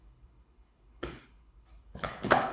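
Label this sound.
stacking cups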